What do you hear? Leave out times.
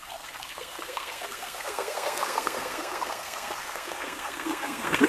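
Sludge and pancake sea ice lapping against a shore.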